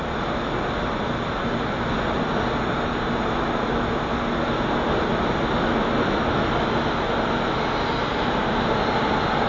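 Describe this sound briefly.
R179 subway train approaching through the tunnel: a steady rumbling noise that grows slowly louder as it nears.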